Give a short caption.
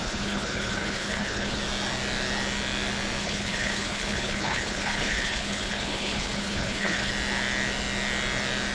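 Electric dog clippers with a #7 blade running continuously through a Shih Tzu's coat, a vacuum hose fitted to the clipper drawing off the cut hair. A steady motor hum over an even rushing hiss.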